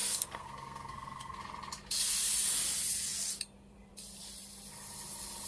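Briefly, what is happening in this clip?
Airbrush hissing on and off as the trigger is worked: longer passes.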